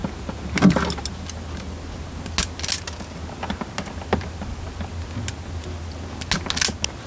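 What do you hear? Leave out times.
Automatic wire stripper at work on stereo wiring: a handful of sharp, scattered snaps and clicks as its jaws grip and strip the wire ends.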